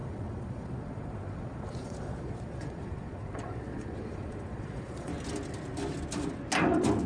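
A riding mower's rusty metal hood being lifted open: quiet handling noise, then one sharp, loud clack with a brief rattle about six and a half seconds in.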